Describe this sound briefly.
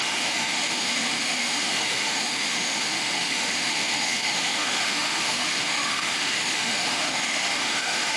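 M1325K3 CNC wood router and its dust extraction running steadily: a continuous high whine over a loud hiss.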